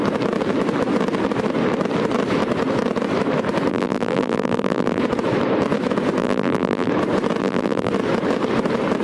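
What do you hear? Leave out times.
Fireworks display: a dense, steady crackling and popping of aerial shells and ground fountains, with no pause and no single bang louder than the rest.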